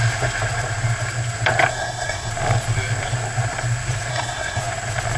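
Off-road 4x4's engine running low and steady, with a few sharp knocks as the vehicle jolts over the rough track; the loudest knock comes a little under one and a half seconds in.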